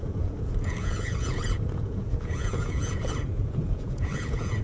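Large spinning reel whirring in short bursts as its handle is cranked, about one burst every second and a half to two seconds, winding in a hooked fish in pump-and-reel fashion. A steady low rumble runs underneath.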